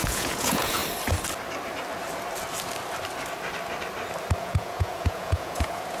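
Footsteps crunching and rustling through dry forest leaf litter for about the first second and a half, then a faint steady hum. About four and a half seconds in, six soft low thumps follow quickly, about four a second.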